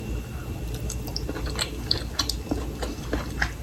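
A person chewing a bite of stir-fried steak: faint, with small scattered clicks of the mouth.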